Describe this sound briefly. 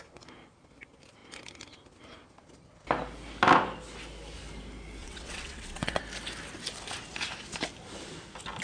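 A motorcycle front brake caliper being cleaned in a plastic parts tray during a brake overhaul.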